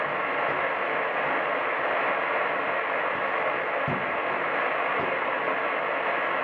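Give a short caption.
Medium-wave AM radio receiver giving out steady hiss and static, muffled with nothing above the treble, with no programme audible.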